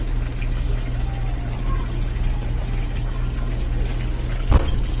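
Steady gush of water running into a koi pond, over a low steady hum. Near the end, a brief thump.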